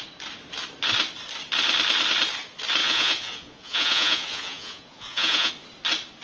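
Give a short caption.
Camera shutters firing in rapid bursts.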